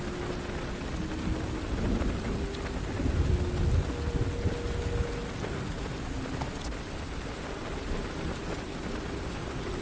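Heavy rain falling on a car's roof and windows, heard from inside the car, with a low rumble of thunder that swells and fades about one and a half to four and a half seconds in.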